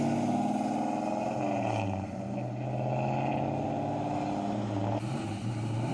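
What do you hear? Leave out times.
A 1966 Plymouth Satellite's 426 Hemi V8 being driven slowly.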